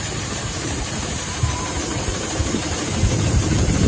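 Steam showman's road locomotive running while standing, with a low irregular rumble and a steady hiss.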